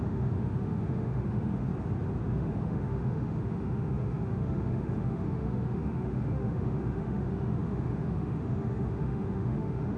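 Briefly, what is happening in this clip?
Cabin noise of an Embraer E190 airliner in cruise: the steady low rumble of its turbofan engines and the airflow over the fuselage, heard from inside the cabin, with a faint steady hum in it.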